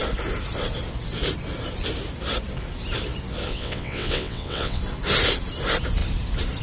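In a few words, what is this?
footsteps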